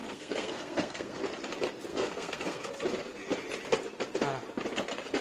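Busy street ambience: a crowd's scattered voices mixed with frequent clicks, knocks and clattering.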